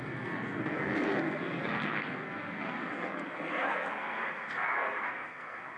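Jet noise from an RAF Eurofighter Typhoon's twin EJ200 turbofans during a flying display: a broad rushing engine sound that peaks about half a second in and then slowly fades.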